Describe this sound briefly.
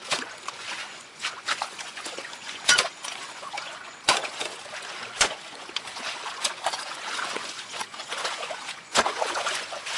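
Steel shovel chopping into wet mud and scooping muddy water in a shallow flooded ditch: irregular scrapes, knocks and splashes, many in a row, over flowing water.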